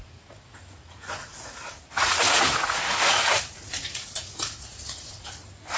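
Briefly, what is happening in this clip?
Star apple tree's leaves and branches rustling in two spells of rough, scratchy bursts as a long pole is jabbed and shaken in the canopy to knock fruit loose.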